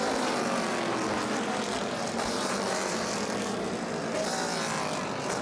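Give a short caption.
V8 engines of NASCAR stock cars racing past one after another on a wet track, each engine note sliding in pitch as a car goes by, over a steady hiss of spray and crowd noise.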